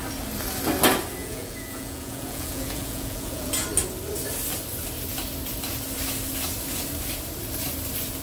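Food sizzling on a hibachi griddle, with scattered metal clinks and a sharp clack about a second in.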